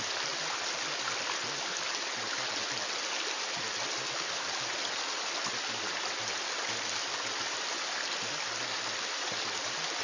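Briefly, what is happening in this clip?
River or stream water flowing, a steady even rush that does not change.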